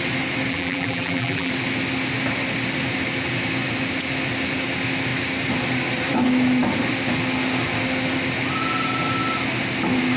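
Steady machinery hum and hiss with a low tone running underneath, a few light knocks about six seconds in, and a short higher tone about eight seconds in.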